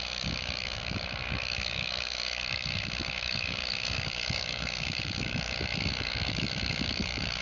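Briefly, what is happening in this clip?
Leyland 462 tractor's four-cylinder diesel engine running steadily under load while ploughing, with irregular low rumbles and thumps over it.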